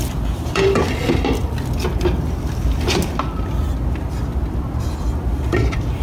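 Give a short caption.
Metal cooking pots clanking and knocking as cooked rice is tipped from one pot and scraped into an aluminium pot over a spiced potato-and-onion layer.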